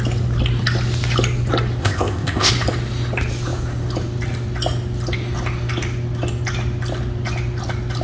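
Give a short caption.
A Shiba Inu puppy chewing and crunching dry kibble from a bowl, with irregular crunches, over a steady low hum.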